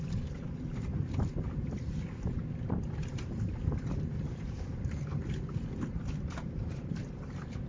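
Wind buffeting the microphone, with choppy water splashing and lapping irregularly against a small boat's hull.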